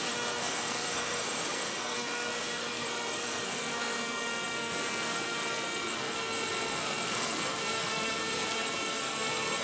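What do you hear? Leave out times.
Electric motor and propeller whine of a radio-controlled FPV aircraft, heard through its onboard camera, over a hiss of wind.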